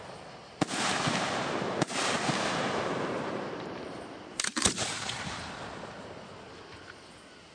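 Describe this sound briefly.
Aerial fireworks shells bursting one after another, about a dozen sharp bangs, several coming as quick double cracks.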